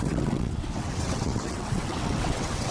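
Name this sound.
jet boat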